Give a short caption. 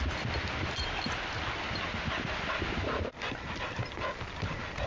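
Dogs' paws patting the ground in quick, irregular footfalls as they trot and run.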